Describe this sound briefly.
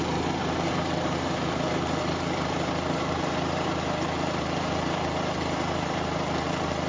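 Plate compactor's single-cylinder GX160-copy petrol engine running fast, with the plate's rapid pounding rattle.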